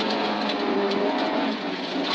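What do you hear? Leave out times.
Volvo 240 rally car's engine pulling hard, heard from inside the cabin, its pitch stepping as it goes up through the gears.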